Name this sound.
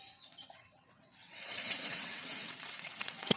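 langur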